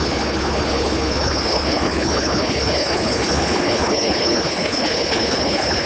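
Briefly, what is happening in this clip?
Metrolink bilevel passenger train passing on the far track.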